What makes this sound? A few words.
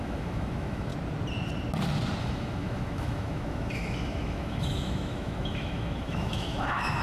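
volleyball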